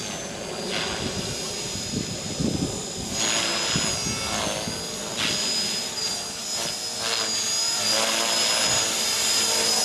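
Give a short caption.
Radio-controlled model helicopter flying manoeuvres: a high, steady whine from its drive that dips briefly in pitch and recovers several times, over the whooshing of the rotor blades, which swells and fades as it turns.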